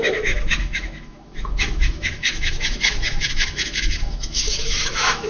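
Mechanical pencil scratching across paper in quick short strokes as a pattern outline is drawn, with a brief pause about one and a half seconds in.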